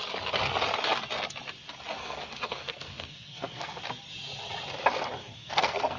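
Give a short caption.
Plastic toy truck pushed by hand, its plastic wheels scraping and rattling over gritty concrete, with a few sharp knocks later on.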